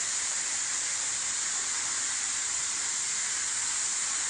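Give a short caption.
Water spraying from a wall spigot onto a flooded floor, a steady hiss and splash.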